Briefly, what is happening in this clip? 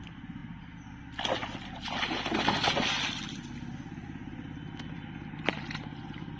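Water sloshing and splashing as a cast net is hauled in by hand through shallow muddy pond water.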